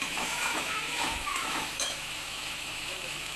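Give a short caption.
Lote fish (Bombay duck) masala sizzling in oil in a metal kadai while a spatula stirs and scrapes it around the pan in irregular strokes.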